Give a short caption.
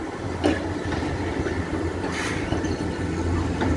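Tram 2000 rolling slowly through a curve over track junctions: a steady rumble of steel wheels on rails with a low hum, broken by a few sharp clacks as the wheels cross rail joints and crossings.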